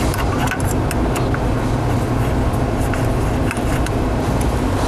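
Steady low machine rumble with a faint hum, overlaid by scattered light metallic clicks as a T-handle hex key turns socket head cap screws into a steel punch guide assembly.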